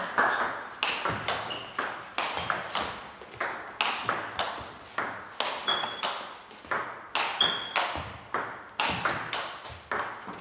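Table tennis balls bouncing off tables and bats, a rapid, irregular run of sharp clicks from rallies on several tables at once, with a short echo from the hall.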